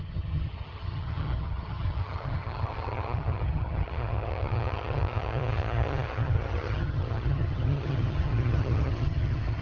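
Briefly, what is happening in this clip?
Jet airliner engine noise.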